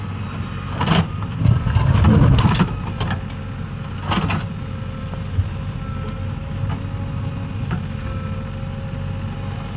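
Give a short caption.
JCB 3DX backhoe loader's diesel engine running steadily as the backhoe digs into stony ground.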